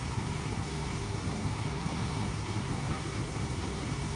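Heavy diesel engine of fire apparatus running steadily at high revs to drive the master stream, a constant low drone.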